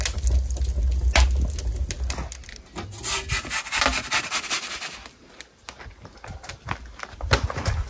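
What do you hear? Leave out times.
Wood fire crackling and popping in a cob and brick wood-fired oven, with sharp snaps scattered throughout.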